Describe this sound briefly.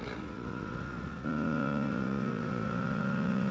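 Aprilia Tuareg 660's parallel-twin engine pulling under steady acceleration, its revs climbing gradually.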